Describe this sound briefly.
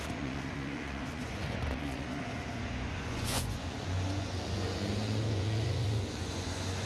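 A red double-decker bus pulls away and drives past, its engine running as a low hum.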